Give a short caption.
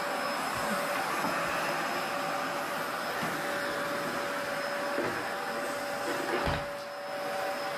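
Canister vacuum cleaner running steadily, its motor giving a constant hum with a steady whine.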